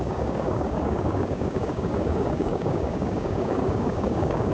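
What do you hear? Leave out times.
Steady rush of wind on the microphone over the engine of a Sea Ray 21 motorboat under way.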